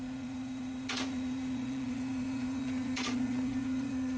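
Two-post car lift's motor running with a steady hum as it raises a car, with two sharp clicks about two seconds apart.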